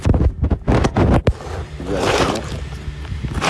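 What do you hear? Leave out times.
Handling noise from a phone camera being picked up and set down on a wooden plank.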